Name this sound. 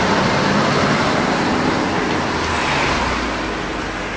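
siren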